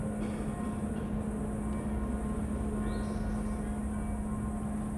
Maribor, Mestni park - multifaceted evening soundscape
amazing soundscape at Mestni park: crickets, people, distant soccer match, church bells, the hypnotic drones from the mill near Maribor station
(SD702 Audio Technica BP4025)
1 August 2012, 20:45